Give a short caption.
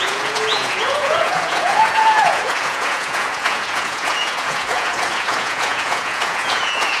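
Theatre audience applauding steadily.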